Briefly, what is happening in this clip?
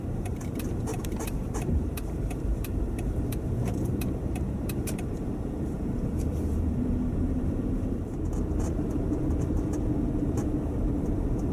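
Car driving over snow-packed, rutted roads, heard from inside the cabin: a steady low rumble of engine and tyres.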